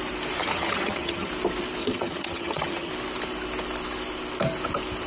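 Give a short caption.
A steady high-pitched insect drone.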